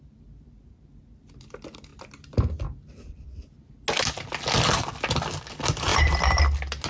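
A couple of soft knocks as a paper drink carton is set down on a desk. Then, from about three and a half seconds in, a plastic food bag crinkles loudly while chicken breast pieces tumble out of it and clink into a small ceramic ramekin.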